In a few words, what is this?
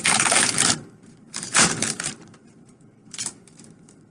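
paper packaging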